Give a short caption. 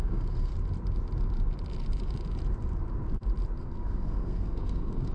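Car interior road noise while driving slowly: a steady low rumble of the engine and the tyres on the road, heard inside the cabin.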